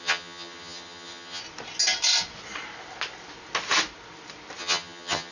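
Scattered light clicks and knocks as a porcelain sink, its faucet valves fitted, is turned over and shifted on a workbench, the loudest cluster just over one and a half seconds in.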